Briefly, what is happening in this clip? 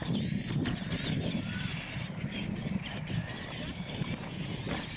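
Radio-controlled electric monster trucks (Tamiya Clod Buster type) racing over dirt: a high, wavering motor and gear whine over a low rumble.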